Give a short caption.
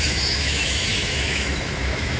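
A passing train: a steady low rumble with high-pitched wheel squeal from the rails that comes and goes. There are a few brief sharp clanks along the way.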